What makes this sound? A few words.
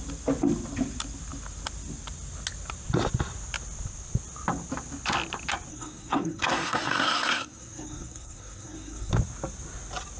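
cordless drill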